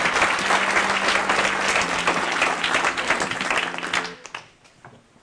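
Audience clapping, a dense round of applause that dies away about four seconds in.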